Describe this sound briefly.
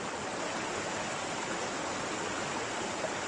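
Steady rush of flowing stream water, an even, unbroken wash with no changes.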